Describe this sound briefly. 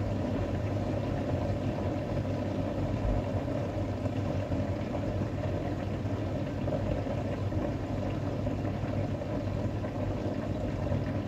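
Beko bPRO500 washing machine starting abruptly on its calibration cycle and running with a steady low hum and some water noise while the drum stays still.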